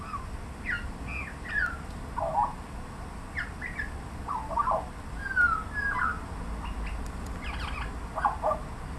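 Australian magpie singing a string of short, varied chirps and squawks, one after another, that stop about nine seconds in.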